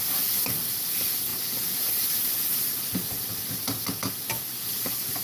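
Sliced onions and carrot stir-frying in a nonstick pan over high heat, sizzling steadily as a spatula turns them. The spatula knocks sharply against the pan now and then, loudest in three quick taps about four seconds in.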